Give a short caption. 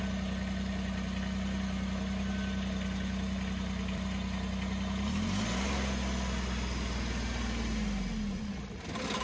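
Kubota BX23S tractor's three-cylinder diesel engine running steadily.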